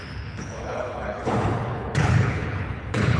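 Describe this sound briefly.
A basketball bouncing on a hardwood gym floor, about eight separate bounces at irregular intervals, each ringing on in the hall.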